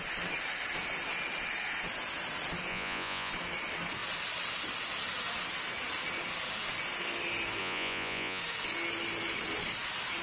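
Electric angle grinder running at speed, its disc grinding down a weld bead on a thin steel pipe, with a steady high whine.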